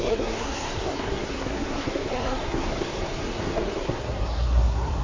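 Outdoor countryside ambience: a steady hiss with faint, distant bird calls. A low rumble comes in about four and a half seconds in.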